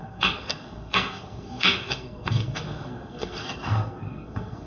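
Knife cutting boiled pork on a chopping board: three sharp chops in the first two seconds, then lighter, fainter knocks.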